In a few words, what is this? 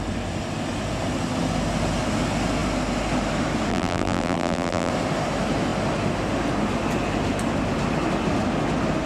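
diesel train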